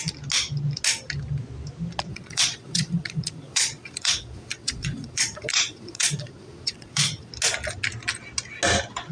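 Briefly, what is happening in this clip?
Irregular sharp clicks and taps of hard plastic as a Plarail toy train chassis is handled and its parts are fitted together.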